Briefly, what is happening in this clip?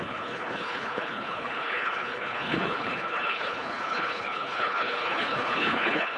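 Diesel locomotives of an approaching BNSF freight train running under power, a steady engine noise with a high whine that grows gradually louder as the train nears.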